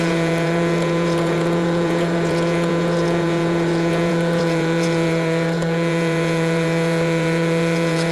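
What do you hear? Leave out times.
Electric motor and pusher propeller of an EasyStar RC plane droning steadily, heard from on board the plane.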